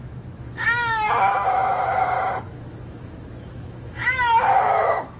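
Snow leopard calling: two long mewing calls, the first about half a second in and the second, shorter, near the middle, each opening with a quick downward sweep in pitch and then holding a steady tone.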